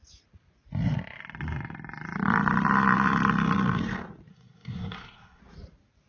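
A loud, drawn-out animal cry of about three seconds, starting about half a second in, followed by a couple of shorter calls.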